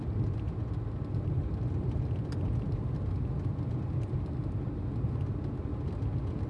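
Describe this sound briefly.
Steady road and engine rumble heard from inside a car cruising at highway speed, with a few faint clicks.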